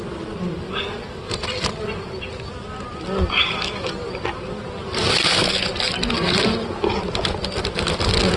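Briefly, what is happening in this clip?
Honey bees buzzing around an open wooden hive, a steady wavering hum with bees flying close past. Over it come scattered knocks and rustles of the hive lid and paper being handled.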